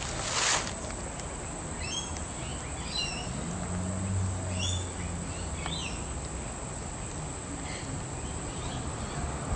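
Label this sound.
insects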